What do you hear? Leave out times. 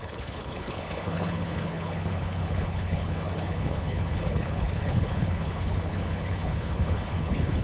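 Massey-Harris Pony tractor's small four-cylinder engine running at a low, steady speed as the tractor is driven, its note wavering a few times as the speed changes.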